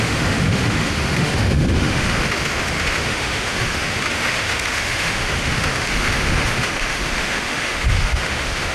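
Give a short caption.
Steady, hissing rain with thunder: several low rumbles swell and fade over the rain.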